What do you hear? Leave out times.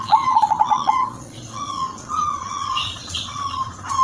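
Zebra dove (perkutut) singing.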